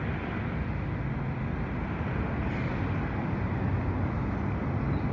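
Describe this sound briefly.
New York City subway train pulling into an elevated station on the far track and slowing to a stop: a steady rumble of wheels and motors.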